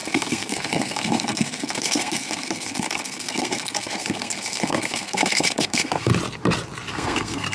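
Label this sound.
spoon stirring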